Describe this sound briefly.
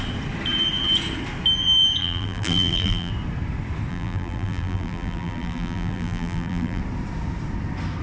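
Metro train door warning.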